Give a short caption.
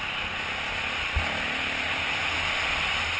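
Off-road motorcycle running at speed on a rough dirt trail, its engine drone mixed with wind rushing over the helmet microphone. Several sharp knocks from bumps in the trail stand out above the steady noise.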